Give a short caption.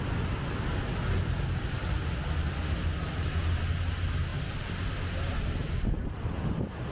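Steady low rumble of city street traffic, with wind buffeting the microphone.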